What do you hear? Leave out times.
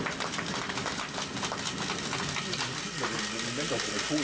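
Spectators in a sports hall clapping and making noise.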